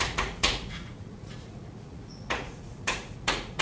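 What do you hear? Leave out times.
Chalk writing on a chalkboard: a run of sharp taps and short scratches in clusters with brief pauses between, as a line of lettering is written.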